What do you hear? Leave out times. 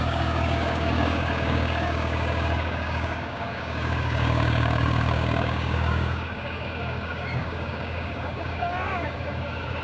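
Tractor diesel engines pulling hard: a Mahindra 365 DI 4WD mini tractor on tow ropes hauls a Massey Ferguson 7235 and its loaded trolley out of the soft ground where it is stuck.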